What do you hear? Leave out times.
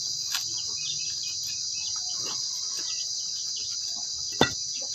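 A long knife cutting and notching a bamboo stick against a wooden chopping block.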